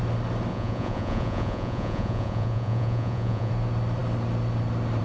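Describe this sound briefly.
Cessna 182's engine and propeller droning steadily in cruise, heard inside the cabin as an even, low hum.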